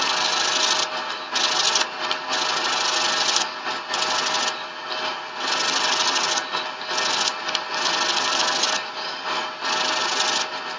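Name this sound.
sanding block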